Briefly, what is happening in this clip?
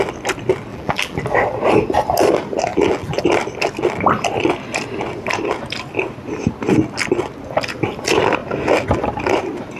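Crunching and chewing of pani puri: crisp hollow puri shells stuffed with whole green chillies, bitten and chewed with many irregular sharp crunches.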